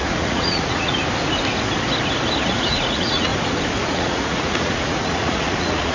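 Steady outdoor background noise, an even hiss, with faint high bird chirps during the first half.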